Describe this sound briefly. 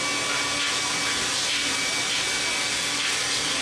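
Hair dryer running steadily, a constant blowing hiss with a whine in it.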